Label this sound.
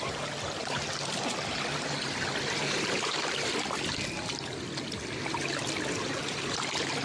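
sea water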